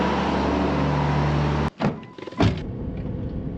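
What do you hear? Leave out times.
Motor vehicle sounds in a run of short edited clips.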